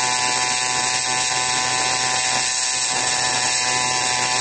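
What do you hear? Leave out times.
80cc PK80 two-stroke bicycle engine kit buzzing under way.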